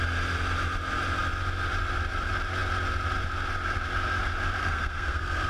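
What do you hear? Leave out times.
Go-kart engine heard from on board, running hard and continuously around the track, its high buzz easing and rising slightly in pitch through the corners. A deep steady rumble sits underneath throughout.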